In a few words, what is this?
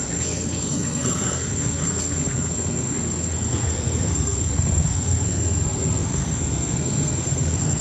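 background rumble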